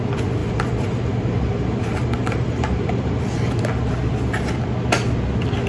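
Fingers handling and opening a white cardboard perfume box: faint taps and rubbing, a sharp click about five seconds in and a louder pair of clicks near the end, over a steady low room hum.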